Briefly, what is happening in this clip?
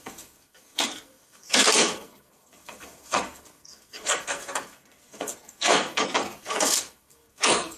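Plastic grille of a Jeep Cherokee XJ being handled and snapped into place: irregular sharp clacks, knocks and short rattles of plastic against the body, with a few louder snaps spread through.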